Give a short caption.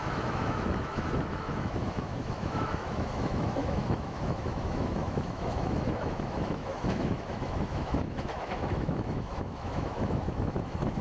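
Diesel-hauled passenger train running at speed, heard from an open coach door: steady loud rumble of wheels on the rails with clickety-clack over the joints.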